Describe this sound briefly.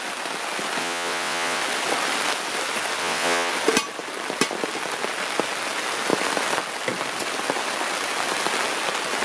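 Steady patter of rain falling on a tarp shelter, with a few light clicks.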